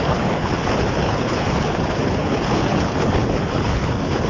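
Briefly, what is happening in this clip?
Steady wind noise buffeting the microphone on a moving Yamaha TZM 150 motorcycle, mixed with road and riding noise.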